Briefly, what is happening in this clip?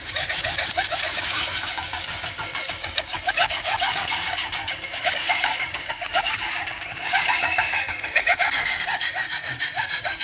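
Hand hacksaw cutting through a steel bar clamped in a bench vise, with fast, even back-and-forth strokes; the footage is sped up.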